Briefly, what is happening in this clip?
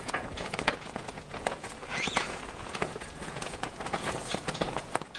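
Footsteps and camera-handling noise: irregular crunches and creaks with a few sharper squeaks.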